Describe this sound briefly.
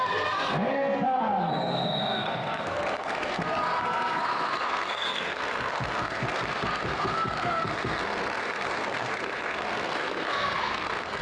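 Crowd of spectators shouting and cheering on fighters at a full-contact karate bout, many voices overlapping.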